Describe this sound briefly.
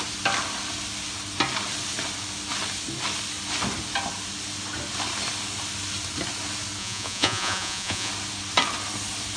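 Wooden spoon stirring a large stainless steel pot of sliced onions, with irregular scrapes and knocks of the spoon against the pot over a steady sizzle as the onions cook down in the dry pot without oil.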